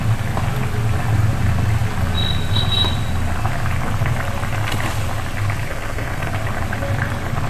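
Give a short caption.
Thin fish curry gravy boiling in a kadai, a steady bubbling with small pops, over a low steady hum.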